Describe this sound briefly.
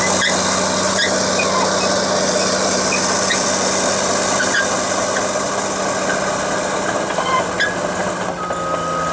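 Caterpillar D6T XL bulldozer's diesel engine running steadily, with short squeaks and clicks scattered throughout.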